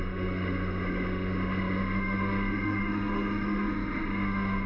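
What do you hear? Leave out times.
Yamaha DT50M's 50 cc single-cylinder two-stroke engine running at steady revs under way, heard from on the bike.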